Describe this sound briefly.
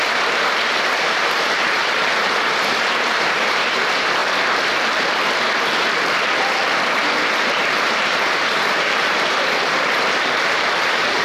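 Large concert-hall audience applauding steadily, an unbroken, even wash of clapping that neither builds nor dies away.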